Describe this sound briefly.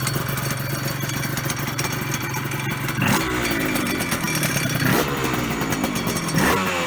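Honda NSR250 MC21's two-stroke V-twin idling through a Tyga stainless expansion-chamber exhaust with carbon silencers.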